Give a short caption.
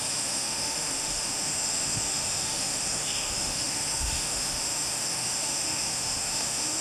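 Steady high-pitched rainforest insect chorus.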